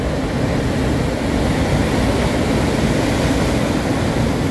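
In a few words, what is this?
ocean waves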